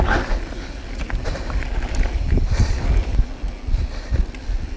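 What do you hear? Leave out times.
Yeti SB6c mountain bike riding over a rocky dirt trail: tyres rolling on dirt and stones, with frequent clicks and rattles from the bike over bumps. Wind rumbles steadily on the microphone, and the rider's heavy breathing comes in a few short gasps.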